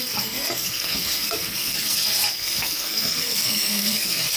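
Onions, green chillies and whole spices sizzling in an aluminium pressure cooker while a steel spoon stirs them. A few clicks of the spoon against the pot sound over the steady sizzle.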